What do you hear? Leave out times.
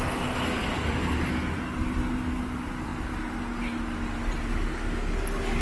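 Road traffic: a motor vehicle's engine and road noise, growing louder.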